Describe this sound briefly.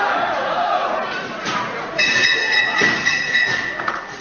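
Wrestlers' bodies slamming onto the ring canvas in several separate thuds, under continual crowd voices in a reverberant hall.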